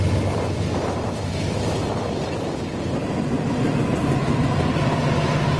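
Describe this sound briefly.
Diesel-electric freight locomotives (EMD SD70M-2s and a GE C44-9W) running past close by, a loud low engine drone that swells and eases as the units go by. Under it, the train's wheels roll and rattle over the rails.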